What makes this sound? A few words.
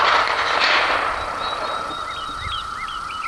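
revolver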